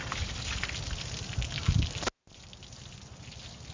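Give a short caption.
Water spraying from a garden hose and splashing onto plants and the ground, a steady hiss.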